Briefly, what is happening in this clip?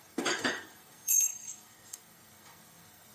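Light hammer taps on metal, tapping around the air pump's newly fitted clutch to seat it fully.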